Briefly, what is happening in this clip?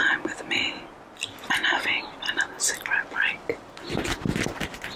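A woman whispering close to the microphone, with scattered soft clicks between the words.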